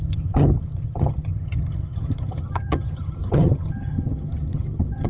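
Two heavy thumps of car doors being shut, about three seconds apart, inside the car's cabin over its steady low hum, with a few short high beeps after the second one.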